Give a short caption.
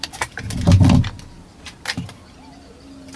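Small clicks and rattles of wires, tools and a plastic relay module being handled on a wooden workbench during soldering.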